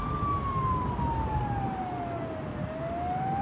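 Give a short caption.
Steady city traffic noise.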